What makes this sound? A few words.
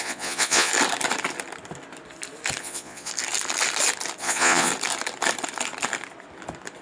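card pack wrapper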